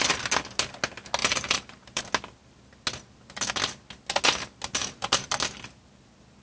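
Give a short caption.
Small black 3D-printed plastic key stems clicking and clattering as they pop off a flexed print bed sheet and drop onto a work mat.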